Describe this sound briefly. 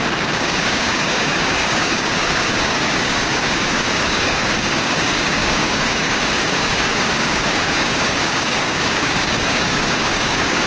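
Steady, even rush of flowing river water from the Brooks River, with no single sound standing out.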